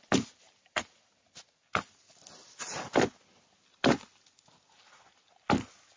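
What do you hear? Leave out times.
Axe chopping the branches off a felled young pine.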